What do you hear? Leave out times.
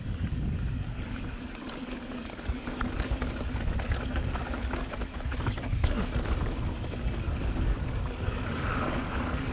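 Mountain bike ridden fast down a dirt and gravel trail: wind rushing and buffeting over the camera's microphone, with tyres crunching on the dirt and the bike rattling over bumps.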